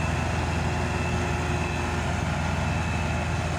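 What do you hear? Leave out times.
Massey Ferguson 260 tractor's three-cylinder diesel engine running steadily as it hauls a trolley loaded with sugarcane.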